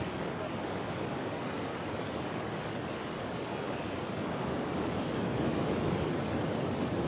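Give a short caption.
Steady rush of ocean surf mixed with wind on the microphone, an even, unbroken wash of noise.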